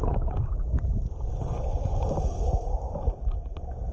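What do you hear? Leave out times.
An action camera taken underwater.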